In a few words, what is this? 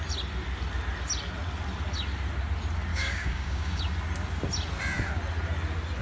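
crow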